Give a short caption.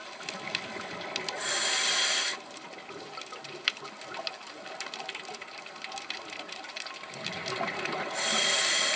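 Scuba diver breathing through a regulator underwater.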